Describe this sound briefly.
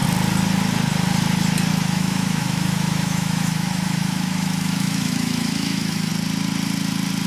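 Sears ST16 garden tractor engine running steadily under load while pulling a plow through garden soil.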